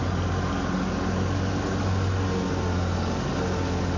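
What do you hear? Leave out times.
Snapper Z Rider Pro Cruiser commercial zero-turn mower running at high throttle while mowing, a loud, steady engine drone with a strong low hum, heard from the operator's seat.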